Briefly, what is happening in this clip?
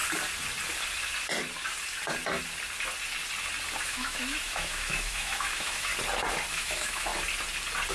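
Chilli paste frying in a stainless-steel wok: a steady sizzle, with a metal ladle scraping and knocking against the pan.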